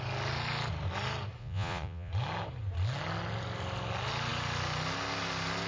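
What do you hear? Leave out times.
Chevy mud truck's engine through open upright headers, revving hard and falling back again and again as its big tires churn through deep mud.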